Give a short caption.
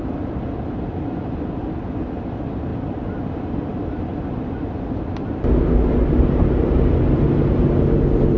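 Steady vehicle running noise, heard from inside a car.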